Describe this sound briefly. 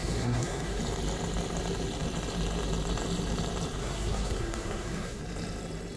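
Aquarium aeration bubbling: a steady fizzing and gurgling of air bubbles streaming up through the tank water, over a constant low electrical hum from the pump.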